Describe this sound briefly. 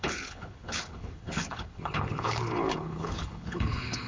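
Hand tools clanking on the steel of a pickup's rear shock mounts as the old shock bolts are worked on: a series of sharp metal knocks.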